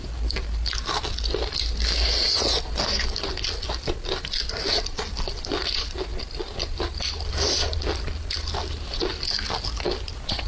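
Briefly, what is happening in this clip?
Close-miked crunching and chewing of crisp deep-fried yellow croaker, eaten by hand, with a constant crackle of small bites.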